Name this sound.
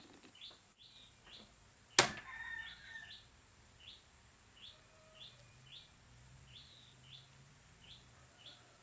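bird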